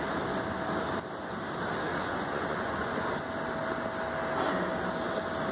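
Steady room noise: a constant rushing hiss with a faint steady hum, and a single click about a second in.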